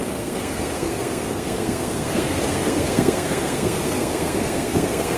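Steady rush of a fast mountain river tumbling over rapids and rocks.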